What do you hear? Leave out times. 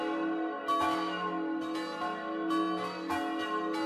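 The four bronze church bells of St. Jakobus swinging and ringing together in a full peal, heard close up from inside the timber belfry. Among them are the great old weather bell and three smaller post-war Grassmayr bells.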